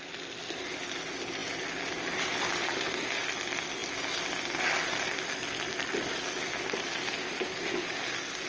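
Thinly sliced potatoes and onions sizzling in hot oil in a stainless steel skillet, with a wooden spatula stirring and scraping them around the pan in small clicks.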